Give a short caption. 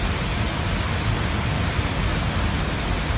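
Waterfall on the Wallace River in heavy flow, plunging into a pool: a loud, steady rush of white water.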